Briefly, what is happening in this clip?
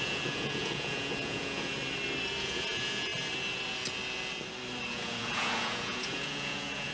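Aluminothermic (thermite) rail-welding crucible burning on a rail joint, a steady hissing rush from the reaction.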